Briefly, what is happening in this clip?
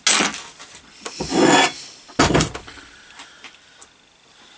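Hand tool clicking and scraping as the bolts of a reassembled single-phase electric motor are tightened.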